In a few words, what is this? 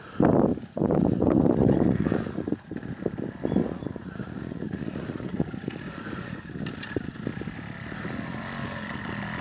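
motorcycle engine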